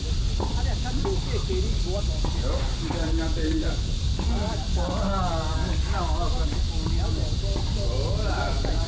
Walking in the tennis court, Cicadas, sound of birds, Traffic sound